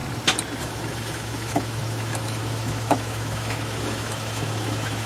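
Myford ML7 lathe running: a faint steady hum with a few scattered faint ticks as a tool in the tailstock chuck cuts into the steel part in the spinning four-jaw chuck.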